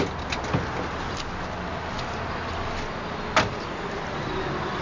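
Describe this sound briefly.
A vehicle door being opened and shut.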